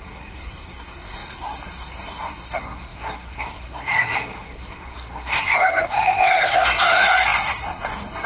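A flock of greater flamingos calling: scattered single calls at first, then many birds calling together loudly for about two seconds, starting about five and a half seconds in.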